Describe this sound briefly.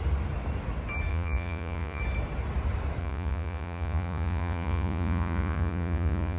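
A moving car's steady low rumble, with a dull noise haze and no distinct events.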